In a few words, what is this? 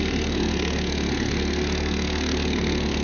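snow tow engine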